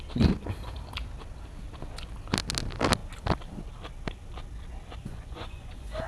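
A man coughing a few short times, his throat catching after choking on a mouthful of food. Near the end a rooster starts crowing.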